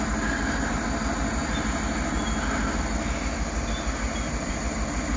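A truck engine idling, a steady low rumble.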